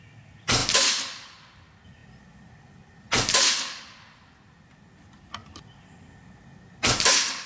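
Three shots from a Hatsan Factor RC Sniper Long .22 PCP air rifle, each a sharp crack with a short fading tail, about three seconds apart. A faint click comes between the second and third shots.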